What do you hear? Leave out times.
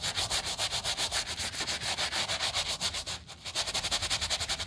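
Stiff-bristled wooden brush scrubbing the foamy rubber cupsole of a white leather sneaker in quick back-and-forth strokes.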